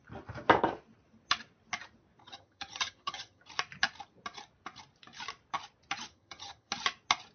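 A metal spoon clinking and scraping against a flat stainless-steel hand grater, knocking grated cheese off it: a short rubbing sound about half a second in, then a run of sharp clinks, about three a second.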